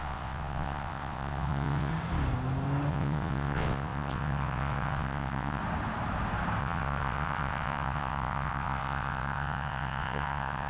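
Road traffic going round a roundabout: a steady wash of tyre and engine noise. From about one and a half to four and a half seconds in, one car's engine rises in pitch as it pulls past.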